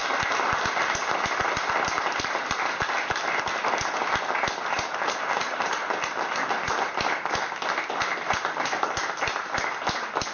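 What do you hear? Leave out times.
Audience applause.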